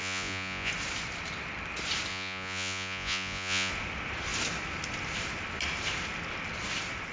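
A broom sweeping a concrete workshop floor in irregular brushing strokes, with footsteps and a few sharp ticks.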